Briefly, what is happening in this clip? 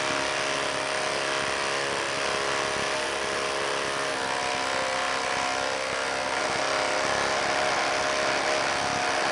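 Ryobi cordless impact driver hammering continuously as it drives a long lag screw into a wooden log round through a socket, the socket skipping on the screw head.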